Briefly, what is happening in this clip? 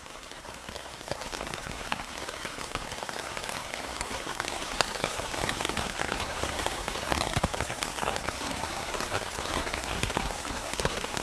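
Steady rain falling.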